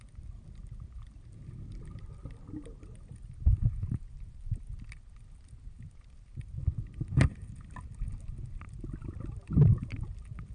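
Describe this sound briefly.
Muffled underwater sound through a submerged camera: a steady low rumble of water, with a handful of sharp knocks.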